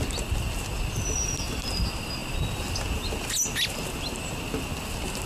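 Sparrows feeding on seed on a wooden picnic table: scattered short high chirps and light pecking, with two sharp chirps a little past the middle standing out as the loudest sounds.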